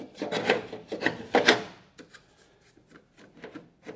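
Black PLA 3D-printed tool holders scraping and rubbing against the steel floor of a tool chest drawer as they are pushed into place, in a quick series of rough strokes. These fade into a few light taps over the last couple of seconds.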